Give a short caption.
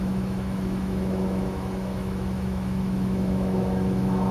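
Steady low engine drone.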